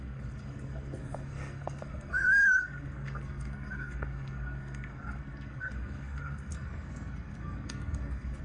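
Husky puppy giving one short, high-pitched squeal about two seconds in, amid faint little squeaks and whimpers from the litter, over a steady low hum.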